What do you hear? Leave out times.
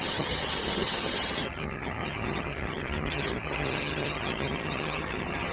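Steady turbine whine and rumble of a KC-130J transport aircraft running on the ground.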